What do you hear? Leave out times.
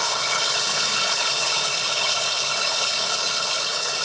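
Laser engraving machine running as it engraves metal: a steady, unchanging hiss and whine with several held tones.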